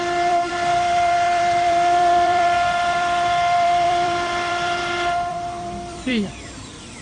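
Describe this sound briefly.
CNC router spindle running.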